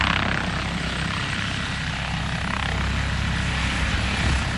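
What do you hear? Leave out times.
Airbus MBB-BK 117 D-3 (EC145) twin-turbine helicopter hovering low and moving slowly at low height, with a steady rotor and turbine noise.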